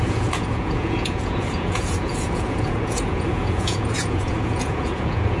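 Paper baking-cup liner being peeled off a baked cupcake: faint scattered crinkles and rustles of paper, over a low steady hum.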